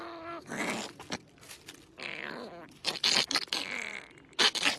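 Chihuahua vocalizing with its mouth wide open. A held pitched cry breaks off about half a second in, followed by a string of short, harsh yelps and snarls that are loudest near the end.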